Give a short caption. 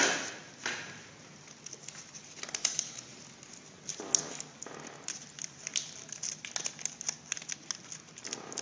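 Medical tape and a plastic IV dressing handled by gloved hands as an IV catheter is secured: crinkling, tearing and small clicks.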